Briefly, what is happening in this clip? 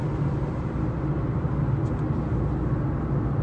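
A car driving at motorway speed, heard from inside the cabin: steady road and engine noise with a strong low rumble.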